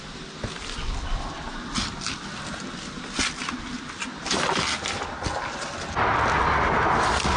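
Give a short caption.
Footsteps on a dirt hiking trail.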